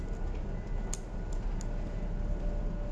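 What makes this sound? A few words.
room tone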